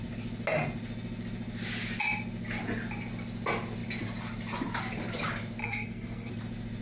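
Stainless-steel kitchen utensils clinking and knocking: a few separate sharp strikes of steel pots, plates and bowls, the loudest about half a second in, over a steady low hum.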